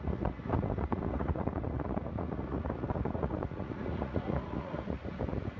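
Steady low hum of a passenger ferry's engines, with passengers' voices chattering over it.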